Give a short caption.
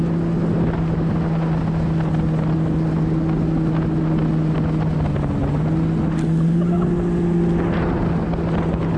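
Yamaha WaveRunner jet ski engine running steadily under way.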